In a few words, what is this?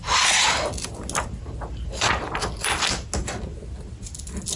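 tape cutting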